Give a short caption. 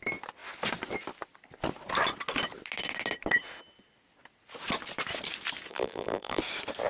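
Metal pieces clinking and tapping against each other and into moulding sand.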